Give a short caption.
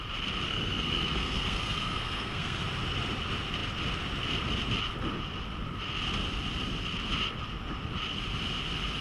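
Skis sliding on groomed snow with wind rushing over a helmet-mounted action camera at skiing speed.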